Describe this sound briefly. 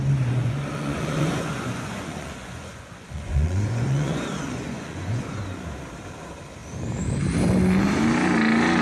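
Toyota Land Cruiser 60-series engine revving in repeated bursts as it crawls through a flooded, muddy track, the pitch climbing and falling with each blip of throttle.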